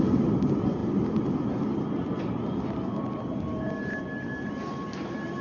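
Steady low rumble of city ambience picked up by an outdoor live camera at night. Faint, steady high-pitched tones join about three and then three and a half seconds in.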